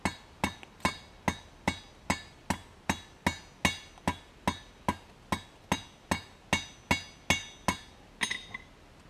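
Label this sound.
hammer on anvil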